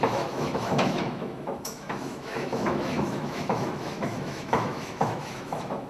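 White chalk scraping across a blackboard in fast, repeated scribbling strokes, a few per second, with one sharp high click about two seconds in.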